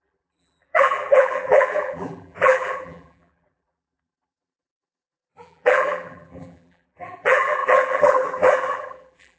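Puppy barking in two bouts of several barks each, starting about half a second in and again about five and a half seconds in, during a squabble between two puppies over a treat.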